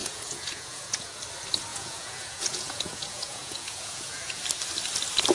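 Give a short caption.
Sliced onions dropped into hot oil in a steel kadai and sizzling.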